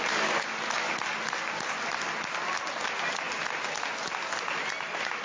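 Audience applauding, with many single claps standing out over the general clapping; the last notes of the band die away in the first moment.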